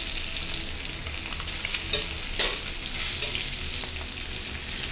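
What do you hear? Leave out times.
Masala-coated fish steaks sizzling steadily as they shallow-fry in a little oil in a cast-iron skillet on medium flame. Scattered light clicks of steel tongs and a spatula against the pan as the pieces are turned.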